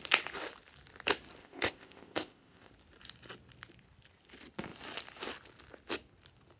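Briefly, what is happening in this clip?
Hands squeezing, poking and stretching a large glossy slime.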